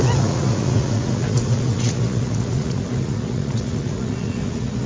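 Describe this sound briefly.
A steady low motor hum under a constant hiss, with a few faint ticks.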